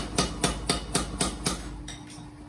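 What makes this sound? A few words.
power hammer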